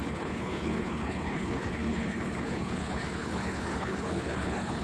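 A ro-ro ferry's onboard machinery running steadily: an even drone with a low, constant hum.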